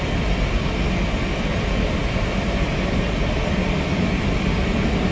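Steady hum of a Boeing 737NG's jet engines at low taxi thrust, reproduced by a flight simulator's sound system, with a low rumble underneath.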